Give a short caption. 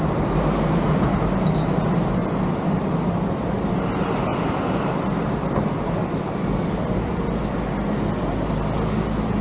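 Steady road-vehicle noise.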